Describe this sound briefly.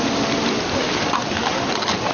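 Hotteok frying in shallow oil on a flat steel griddle, a steady sizzle, with scattered sharp clicks of metal tongs against the pan.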